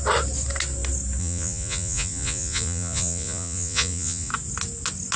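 Blue plastic packing strap clicking and crinkling in irregular snaps as it is handled and bitten through with the teeth, over a steady high drone of insects.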